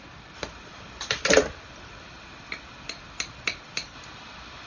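Paintbrush clinking against a small glass jar while watered-down black acrylic paint is stirred in it: a string of sharp, light clinks, loudest in a quick cluster about one and a half seconds in, and a soft low knock near the end.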